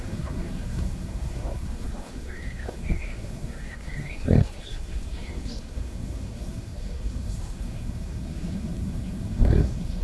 During the open day at Brazier's Park, we discovered they are raising some pigs there in an orchard. The pigs were wonderful company, and so we hung out with them for a little while, listening to their small grunts and munching sounds, and the noises of folk passing by and remarking on the pigs. Very simple recording just made by leaving my EDIROL R-09 on the floor beside the field with the pigs in it.
United Kingdom, European Union, 6 May 2013, 13:30